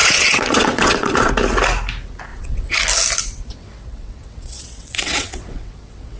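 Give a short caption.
Small plastic tubs and a bottle of foam beads being opened and the beads tipped out onto a dish of slime: a series of short, noisy handling sounds with quiet gaps between.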